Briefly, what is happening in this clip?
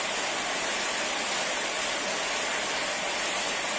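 Steady heavy rain falling: an even, loud rushing hiss that does not let up.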